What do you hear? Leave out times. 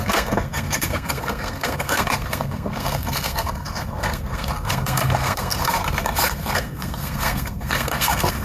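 Stiff clear plastic packaging and its cardboard insert being opened and handled by gloved hands, with irregular crackling, clicking and scraping throughout.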